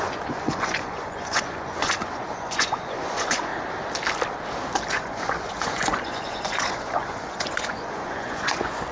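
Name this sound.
footsteps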